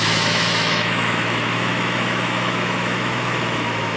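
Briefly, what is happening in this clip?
Sonalika DI 740 III tractor's diesel engine running steadily, working under load as it pulls a rotavator through a flooded paddy field to puddle it. The drone holds even.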